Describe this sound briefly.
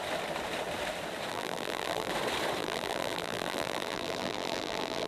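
Pool water jet spouting and splashing down into a swimming pool: a steady, even rush of falling water.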